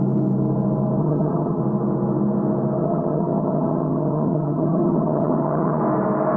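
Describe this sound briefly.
A large 60-inch symphonic gong played continuously with mallets: a sustained, dense wash of many overlapping tones that never dies away.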